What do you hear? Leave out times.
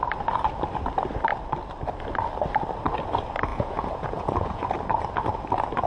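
Horses' hooves clip-clopping as they walk on a gravel track.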